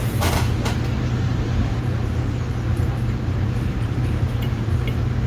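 Steady low room hum, with a few brief rustles and clicks in the first second and faint ticks near the end, from hands handling thread and materials on a fly clamped in a tying vise.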